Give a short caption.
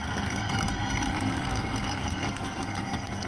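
Peugeot drill press motor running while its twist bit cuts into a metal workpiece.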